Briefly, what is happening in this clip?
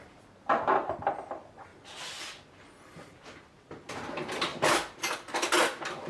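Irregular kitchen clatter: a plastic blender jug and a small glass knocked and set down on a countertop, and a metal spoon clinking and scraping inside the plastic jug.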